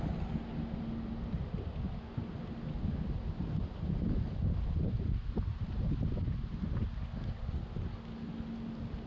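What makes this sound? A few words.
wind noise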